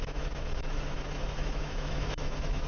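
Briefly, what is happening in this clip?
Caterham R500's four-cylinder Ford Duratec engine running at steady revs while cruising, under heavy, gusting wind rumble on the microphone of the open cockpit.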